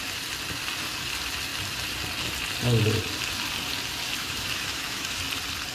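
Vegetables frying in a non-stick pan on a gas hob, a steady sizzle.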